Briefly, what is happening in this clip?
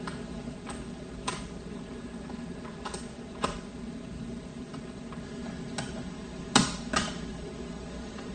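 Hand screwdriver driving small screws into the plastic body of a toy RC car: irregular light clicks and taps as the screws turn and the car is handled.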